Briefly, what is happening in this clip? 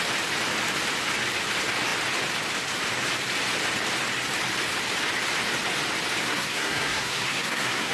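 Hail and rain pelting down steadily on a wet, puddled lot, a dense unbroken patter of small impacts.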